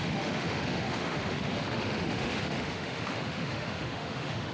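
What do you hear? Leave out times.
Sea surf washing on a rocky shore.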